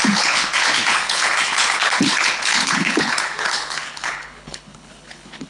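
Audience applauding, a dense patter of many hands clapping that dies away about four seconds in.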